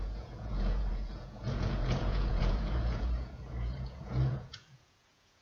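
Handling noise as the camera is moved by hand close up: irregular low rumbling and rustling bumps, which stop about four and a half seconds in.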